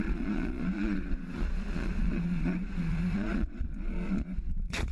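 Dirt bike engine revving hard as it is ridden along a motocross track, its pitch rising and falling with the throttle and gear changes. About three and a half seconds in, the engine note drops away, and a short sharp noise follows near the end.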